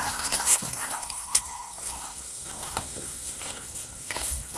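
Outdoor background noise with a steady high-pitched hiss and scattered light clicks and knocks from the fishing rod and reel being handled.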